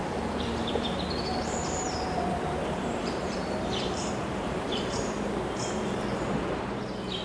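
Small birds chirping and calling again and again over a steady rush of flowing water.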